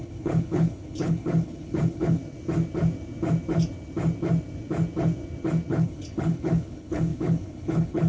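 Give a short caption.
Teleflex Arrow intra-aortic balloon pump running.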